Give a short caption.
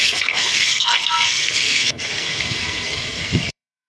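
Noodles sizzling steadily in a hot steel wok, with a metal spatula and a flat metal scoop scraping and clinking against the pan now and then.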